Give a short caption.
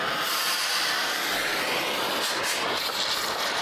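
Oxy-fuel cutting torch hissing steadily as its cutting jet burns away a rusted, tack-welded nut on the exhaust flange, throwing sparks and slag.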